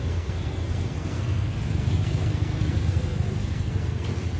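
Steady low diesel rumble from the standing train's engine idling.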